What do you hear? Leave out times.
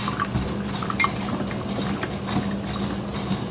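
Hamilton Beach FlexBrew single-serve coffee maker brewing a K-cup: a steady low pump hum with coffee trickling and dripping into a mug, and a few faint clicks.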